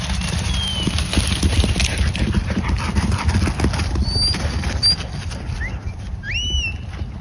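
Hooves of a small group of sheep beating on the turf as they run close by, a quick patter of strokes in the first half, over a steady low rumble. A few short bird chirps come through, with one rising call near the end.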